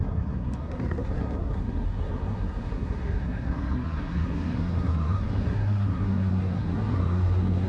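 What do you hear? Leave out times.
City traffic: motor vehicles running and passing.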